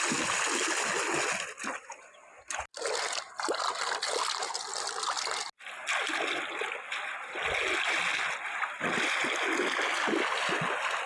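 Shallow river water splashing and sloshing as someone wades and dips a woven basket, water pouring out through the weave as it is lifted. The sound cuts off briefly about two and a half and five and a half seconds in.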